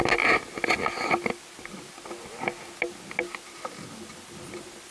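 A quick flurry of small clicks and knocks, then three single sharp clicks about three seconds in, from fishing gear being handled in a wooden boat.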